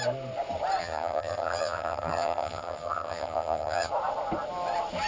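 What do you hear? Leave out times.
A flock of snow geese honking, many short calls overlapping without pause.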